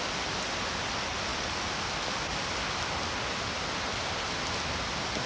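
Steady hiss of rain falling on wet stone paving.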